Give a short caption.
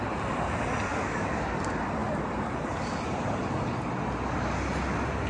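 Steady city road-traffic noise, an even hum of passing vehicles with no distinct events.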